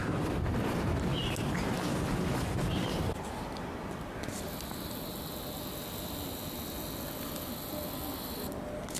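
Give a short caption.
Wind buffeting the microphone: a rough, low rumbling noise with scattered small knocks.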